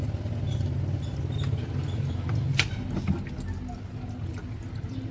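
Water draining out of an American Home automatic washing machine's tub as a steady low rush, with the drain plug pulled open by hand at the drain motor's lever. A single sharp click comes about two and a half seconds in.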